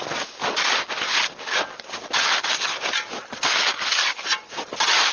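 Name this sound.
snow shovel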